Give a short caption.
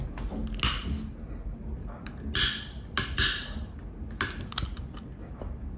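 A long gas torch lighter being clicked to light its flame: about six sharp clicks.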